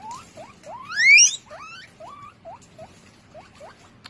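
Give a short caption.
Guinea pig wheeking.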